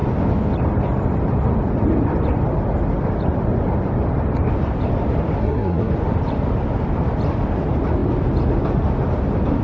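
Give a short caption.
Road traffic.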